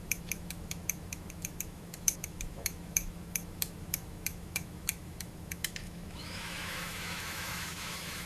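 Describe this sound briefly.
Hobby side cutters snipping small plastic parts off a model kit's runner.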